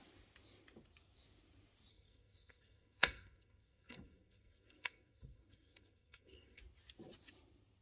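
Scattered small clicks and taps of hand work at a brake caliper as a screwdriver prises the brake-pad wear sensor connector loose, with one sharp, much louder click just before three and a half seconds in.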